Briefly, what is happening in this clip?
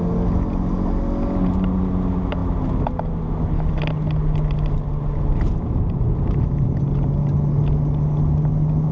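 Renault Sport Clio 182's 2.0-litre four-cylinder engine heard from inside the cabin while being driven hard on track.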